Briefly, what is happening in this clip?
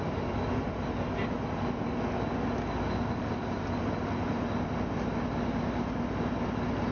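Fishing boat's engine running steadily, a constant low drone.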